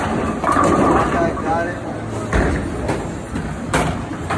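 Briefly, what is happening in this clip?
Bowling alley din: a low rolling rumble of bowling balls on the lanes.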